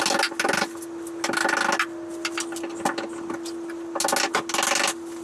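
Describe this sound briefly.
Hand tools and metal parts clinking and clanking in scattered bunches while working under a truck to remove its transfer case.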